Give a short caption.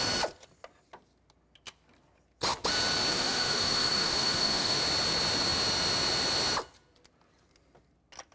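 Power tool spinning a 10 mm socket to unthread the captive valve cover bolts, one after another.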